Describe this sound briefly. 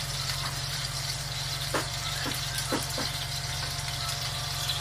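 Light clicks and taps as marinated chicken and pineapple are threaded onto skewers over a plastic container, over a steady low hum.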